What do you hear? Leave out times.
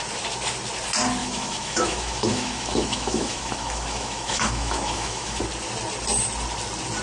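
Chicken pieces frying in oil in a nonstick wok, a faint steady sizzle.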